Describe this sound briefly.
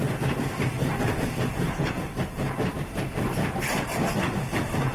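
Alco 0-6-0 steam locomotive CNJ 113 running with its train. A steady, rapid stream of sharp exhaust and rail strokes sits over a constant low hum.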